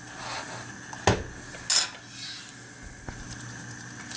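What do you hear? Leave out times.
Handling noise from a Mosler time lock on its wooden mounting block: a few metallic clinks and knocks.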